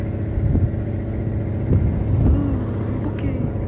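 A vehicle engine running with a steady low drone and rumble.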